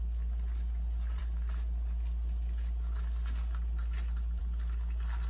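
A steady low hum, with faint crinkling and scraping as a small plastic parts bag is handled.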